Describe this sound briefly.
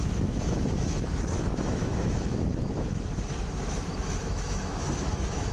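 Diesel freight locomotives. First the engines and wheels of passing Norfolk Southern locomotives.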